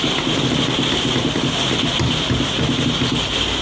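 Steady hiss of rain, with a single sharp click about halfway through as the Dry button on a Hotpoint FDL8640 washer-dryer is pressed to step up the drying time.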